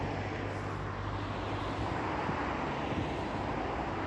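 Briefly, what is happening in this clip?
Road traffic: cars driving past one after another, each one swelling and fading, over a steady low rumble.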